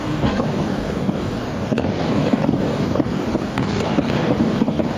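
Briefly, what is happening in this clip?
Aerial fireworks display: a dense, continuous crackle and rattle of shells bursting, with a few heavier bangs standing out.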